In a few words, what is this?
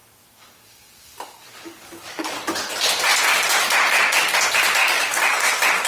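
applause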